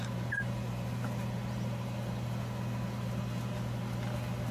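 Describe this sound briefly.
Steady low hum of an electric fan.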